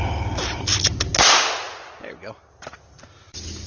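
A single shot from a .32 ACP pistol firing a steel-core armor-piercing round: one sharp report about one and a half seconds in, with a short ring-out after it.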